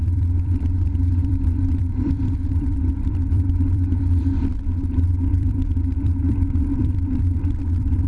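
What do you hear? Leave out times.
Steady low rumble of riding noise, wind buffeting and tyre rumble on a wet road, picked up by a GoPro Hero 3 mounted on a road bike's handlebars.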